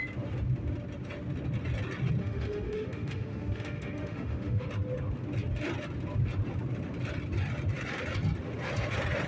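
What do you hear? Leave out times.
A 71-911E "City Star" tram running, heard from inside the car: a steady low rumble of the running gear with a few short hissy bursts and a faint whine that glides in pitch now and then.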